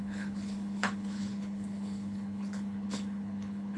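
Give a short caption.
Room tone: a steady low electrical hum, with a few faint clicks and rustles as a person moves about the room.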